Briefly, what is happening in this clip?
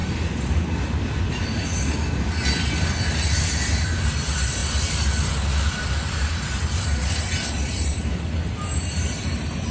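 Loaded Union Pacific rock train's hopper cars rolling steadily past: a constant low rumble of steel wheels on rail.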